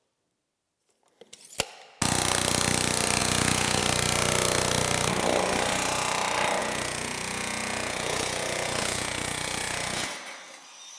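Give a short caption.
Cordless drill punching screw holes through stacked galvanized corrugated steel panels along a marked screw row.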